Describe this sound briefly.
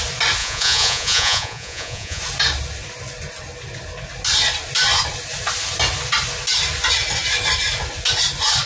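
Stir-frying in a wok: a spatula scrapes and clacks against the pan in quick, irregular strokes while the food sizzles in hot oil.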